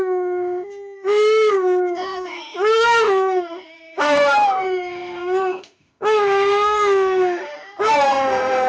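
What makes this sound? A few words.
dog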